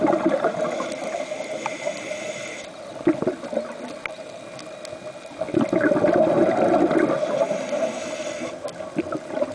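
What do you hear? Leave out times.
Scuba diver breathing through a regulator underwater: a hissing inhale.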